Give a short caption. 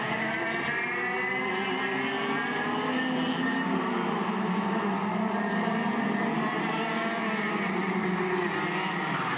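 Several racing go-kart engines running on a circuit, their pitch rising and falling continuously as the karts accelerate and slow through the corners.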